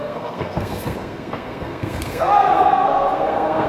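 A few dull thuds from the fighters' strikes and footwork on the ring in the first half, then, a little past the middle, a long, loud, held shout from a voice at ringside lasting about a second and a half.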